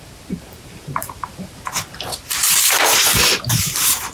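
A page of a hardcover picture book being turned: a few faint clicks, then a paper rustle and swish about two and a half seconds in, and a softer brush of paper near the end.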